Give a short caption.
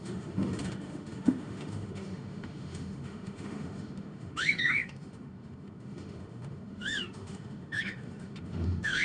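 Cockatiels chirping.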